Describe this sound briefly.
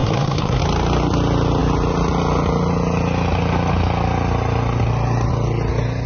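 Gas-engined two-stage snowblower running steadily just after a cold start.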